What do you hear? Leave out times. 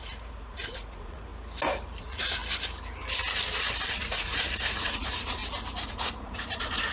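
Rapid scrubbing and rubbing as old thermal paste is cleaned off a laptop's CPU and GPU with alcohol.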